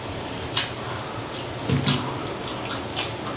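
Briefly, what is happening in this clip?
Mukbang eating sounds of a man chewing roast pork leg (lechon pata) and rice by hand.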